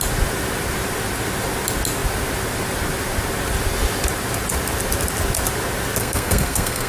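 Computer keyboard being typed on: a few scattered clicks, then a quick run of keystrokes from about four seconds in, over a steady low background noise.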